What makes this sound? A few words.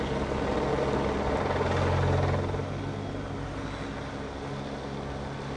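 engine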